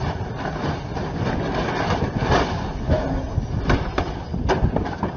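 CH-47 Chinook tandem-rotor helicopter running on the ground, its rotors giving a rapid chop over a dense engine noise, with a faint high whine slowly falling in pitch. From about four seconds in, several sharp bangs and clattering come as the helicopter rolls over and its rotor blades strike the ground.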